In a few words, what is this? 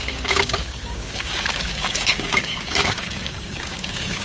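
tractor engine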